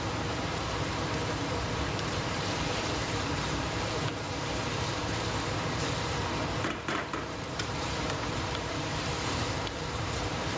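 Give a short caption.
Minced beef in sweet soy sauce frying in a pan, a steady sizzle over a constant low rumble.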